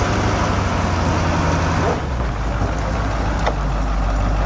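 Detroit Diesel 8.2L turbo diesel engine in a Chevrolet C70 grain truck, running steadily. About halfway through, the engine note drops and becomes less hissy, as if the throttle were eased back toward idle.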